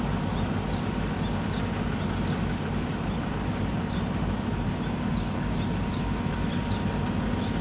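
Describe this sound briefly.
Road traffic at a street intersection: cars and larger vehicles passing, with tyre and engine noise and a steady low engine hum throughout.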